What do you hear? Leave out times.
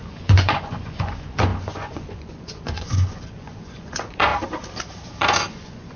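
Irregular knocks, clicks and light scraping from hands handling Raspberry Pi circuit boards and their small cardboard boxes on a tabletop.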